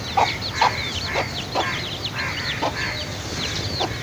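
A domestic hen with her brood of chicks: the chicks peep continuously in quick falling whistles, several a second, while the hen gives short low clucks about every half second.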